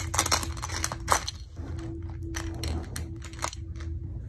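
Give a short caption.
Irregular crinkling, rustling and scraping of hands working craft materials on a tabletop: a peel-and-stick vinyl decal being smoothed onto a metal ice bucket, and seashells and glass gems being set into a glass candle holder.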